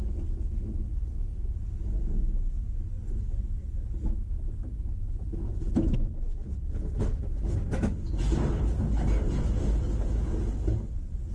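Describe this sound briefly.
Scattered knocks and clunks of junk being lifted out of and dropped from a pickup's bed, over a steady low rumble.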